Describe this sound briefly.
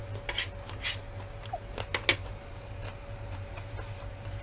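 Metal cutlery clinking against a metal baking tray several times.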